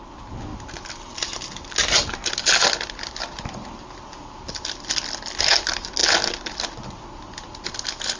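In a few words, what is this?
card pack wrapper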